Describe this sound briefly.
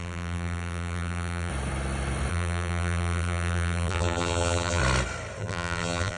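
John Deere tractor diesel engines pulling against each other under full load in a tug-of-war.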